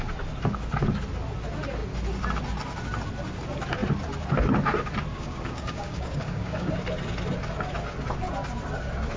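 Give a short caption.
Paintbrush bristles scrubbing a small brass gear assembly in a metal pan of cleaning liquid: faint scratchy brushing with scattered light clicks, and a few sharper knocks of the part against the pan.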